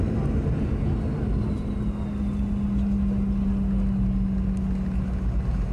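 Cabin noise of a Boeing 717 rolling out on the runway after landing: a loud, steady low rumble from the wheels on the runway and the rear-mounted Rolls-Royce BR715 engines. A steady low hum sets in about a second in.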